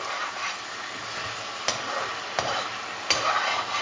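Chicken wings sizzling as they brown in their own juices in a pot with no liquid added, while a spoon stirs them. The spoon clacks sharply against the pot three times, starting a little under two seconds in.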